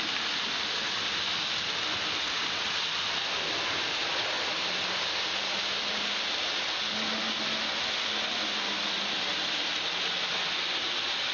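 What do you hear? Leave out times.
Hornby model railway locomotive running along the track: a steady whirring rattle of the motor and the wheels on the rails.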